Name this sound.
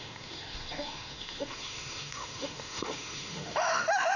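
rooster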